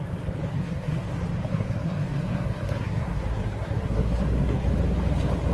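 Motorboat engines running at slow speed, a steady low rumble that grows louder about three and a half seconds in as a boat draws nearer.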